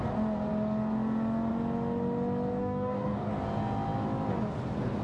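Audi RS3 8V's turbocharged 2.5-litre five-cylinder accelerating hard through the gears, heard from inside the car, with the boosted sound of its aftermarket intake. The engine note dips with an upshift just after the start, climbs steadily for about four seconds, then drops near the end.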